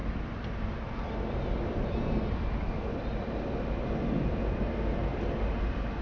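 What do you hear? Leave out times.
Great Lakes thousand-foot bulk freighter's engines and exhaust passing close by, a steady low rumble with a faint high whine over it.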